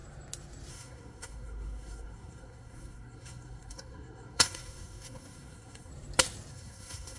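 A machete chopping through cassava stalks: two sharp cuts about two seconds apart in the second half, with a few fainter clicks before them.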